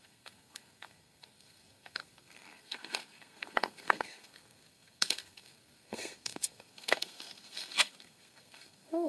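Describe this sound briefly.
Small scissors snipping and clear plastic packaging crinkling as rubber bands and plastic ties are cut from a doll's hair.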